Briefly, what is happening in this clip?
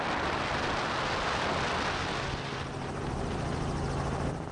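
Helicopter in low flight, heard from inside its open-door cabin: a steady rotor and engine drone with wind rush.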